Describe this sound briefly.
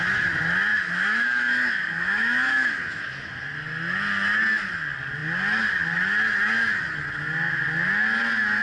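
Snowmobile engine running under way, its pitch rising and falling as the throttle is opened and eased.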